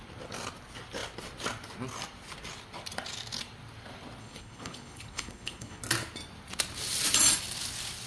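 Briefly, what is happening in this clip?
Spoons, forks and chopsticks clinking and scraping against ceramic plates and bowls during a meal, as scattered short taps.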